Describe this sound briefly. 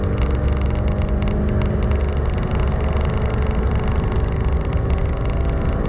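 1989 Honda Civic ED7's lightly tuned original engine pulling hard on track, heard from inside the cabin over heavy road and wind rumble.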